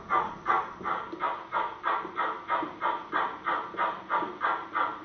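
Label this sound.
model locomotive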